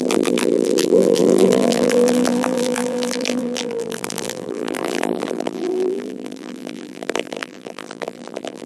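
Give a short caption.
A metal snow shovel scraping pavement and cutting into packed snow, with many short sharp scrapes and knocks.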